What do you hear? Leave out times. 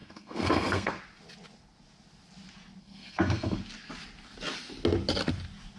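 Metal parts of a disassembled automotive A/C compressor being handled and set down on a workbench: a run of irregular knocks and clinks.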